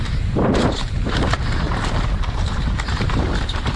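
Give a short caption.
Downhill mountain bike descending a dirt and rock trail: wind rushing over the microphone, tyres rolling and crunching over the dirt, and many short clicks and rattles from the bike over the bumps.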